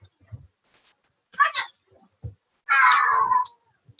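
A drawn-out high-pitched cry, just under a second long, about three seconds in, falling in pitch as it ends, preceded by a few short faint sounds.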